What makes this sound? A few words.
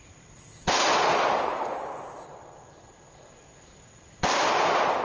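pistol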